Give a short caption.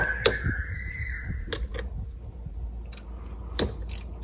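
Hand ratchet clicking in short irregular strokes as it tightens a nut, in two spells.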